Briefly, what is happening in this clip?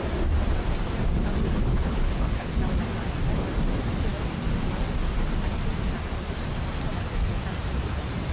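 Steady rain with rolling thunder.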